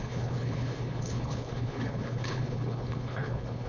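A few faint metallic clicks and ticks as a loosened valve cap is spun out of a high-pressure pump's manifold and lifted away, the sharpest click about halfway through, over a low steady hum.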